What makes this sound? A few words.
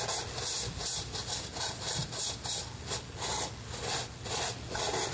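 paper towel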